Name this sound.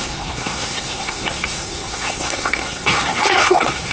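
water splash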